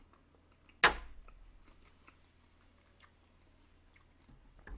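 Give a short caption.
Close-up chewing and mouth noises of a person eating baked cheese potatoes, with scattered small clicks and a few louder knocks.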